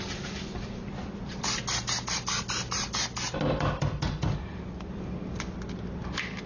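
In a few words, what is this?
egg cracking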